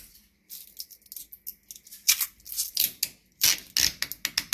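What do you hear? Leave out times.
Plastic protective film being peeled off a dishwasher's stainless steel rail: the adhesive lets go in a string of sharp, irregular crackles.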